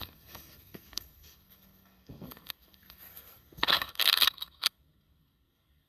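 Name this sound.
handling noise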